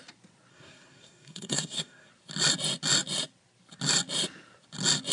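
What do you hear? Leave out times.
Jeweler's saw cutting through copper sheet.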